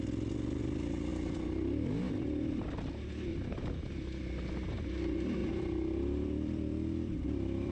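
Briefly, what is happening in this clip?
KTM 990 Adventure S's LC8 V-twin engine running under way on a rough dirt track, its note rising and falling with the throttle. A few short knocks sound over it.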